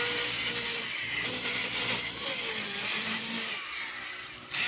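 A Sand-o-flex flap sander spinning in a drill, its flaps slapping over the carved wood of a small tree. The motor whine wavers as the sander is pressed and eased, and the sanding noise drops for a moment about four seconds in before picking up again.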